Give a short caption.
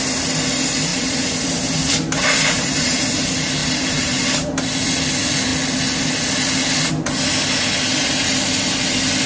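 CO2 laser cutter's air assist hissing steadily at the nozzle while the laser cuts plywood, over a steady low hum. The hiss drops out briefly several times.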